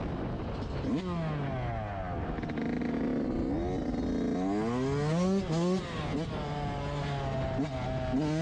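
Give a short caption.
Yamaha YZ125 two-stroke dirt bike engine revving up and down over and over as it is ridden, its pitch repeatedly falling and jumping back up.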